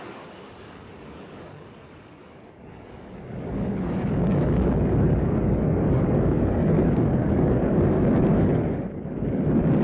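Rocket launch rumble: the engines ignite with a sudden start, then a loud, deep noise without a tone that grows much louder about three and a half seconds in. It dips briefly near the end, then picks up again.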